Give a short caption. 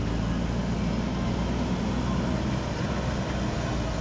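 JCB backhoe loader's diesel engine running under load, its revs rising and falling as the machine works its front bucket through soil.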